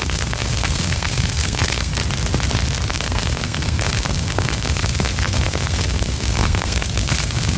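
Vinyl record surface noise: dense, irregular crackles and pops over a steady hiss and low rumble.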